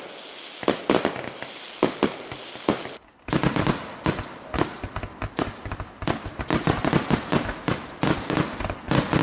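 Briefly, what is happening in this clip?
Fireworks going off in quick, irregular bangs and crackles.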